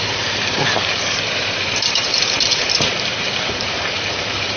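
Wire whisk stirring a liquid cream in a stainless steel pot, with a run of light clicking scrapes against the metal about two seconds in, over a steady low hiss. The starch has just gone in and is being whisked through so the cream thickens.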